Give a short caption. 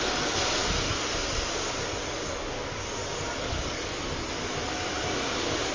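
Steady whirring hiss of rear-wheel-drive RC drift cars running on a smooth indoor track: their electric motors and their tyres sliding on the floor.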